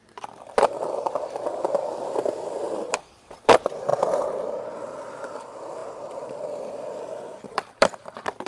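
Skateboard wheels rolling on smooth concrete, broken by a gap and then a loud clack about three and a half seconds in as the board lands an ollie. It rolls on until two sharp clacks near the end, with the board knocking against a ledge as the trick goes wrong.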